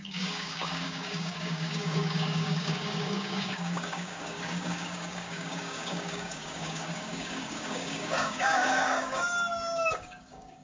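Water pouring from a plastic jerrycan into a large aluminium pot, a steady gushing splash that stops about ten seconds in. A rooster crows near the end.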